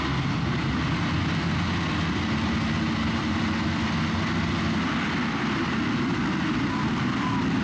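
A full gate of motocross bikes running together at the race start, many engines revving at once in one dense, unbroken wall of sound, with single bikes revving up near the end as the pack pulls away.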